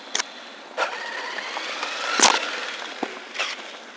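A single sharp, loud knock on hard ground a little past halfway, over a faint outdoor hiss. Near the end come a few soft footsteps on concrete.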